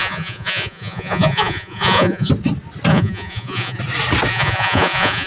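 Irregular knocks and clunks of metal drivetrain parts being handled under a Suzuki Multicab during transmission removal, with a few sharper knocks in the second half.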